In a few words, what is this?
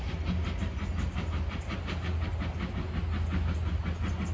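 steam locomotive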